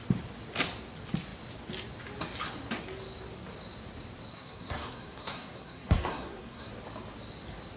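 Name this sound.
insect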